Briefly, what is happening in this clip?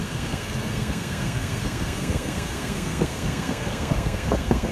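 Passenger train pulling out of a station, heard from a carriage window: a low running rumble that grows louder as it gathers speed.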